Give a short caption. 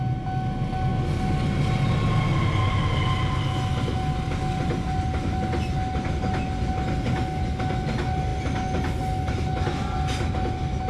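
A diesel locomotive passes.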